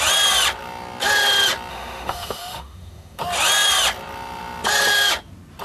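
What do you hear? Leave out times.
Electric servo actuators driving the throttle and mixture levers.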